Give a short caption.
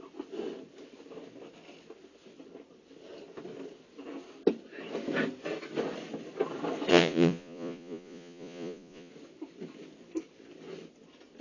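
Cheetah mother grooming her newborn cubs in a straw-lined den: soft rustling and licking sounds over a steady hiss.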